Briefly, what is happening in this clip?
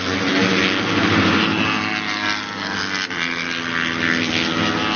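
Racing motorcycle engines running at high revs as bikes pass on the circuit, several at once, their pitch rising and falling with passes and gear changes.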